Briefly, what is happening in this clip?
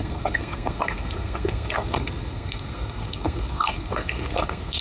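Close-miked biting and chewing of a plain marshmallow.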